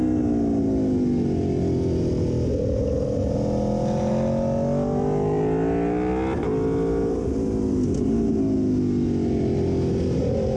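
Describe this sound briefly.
Aprilia Tuono 1100 Factory's V4 engine under hard riding, the revs climbing and falling over and over as the throttle is opened and rolled off through a run of bends, with several sudden drops in pitch.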